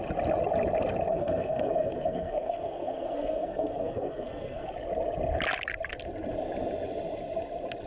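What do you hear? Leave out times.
Muffled underwater sound of scuba regulators: exhaled air bubbling and gurgling in steady swells that rise and fall, with three sharp knocks or clicks.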